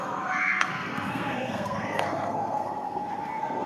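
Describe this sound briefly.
Crows cawing in short bursts of several calls.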